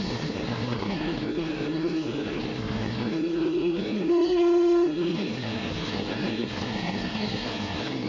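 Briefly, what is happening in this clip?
A freight train running, heard from aboard a car: a steady rumble and rattle of wheels on rails with sustained wheel squeal.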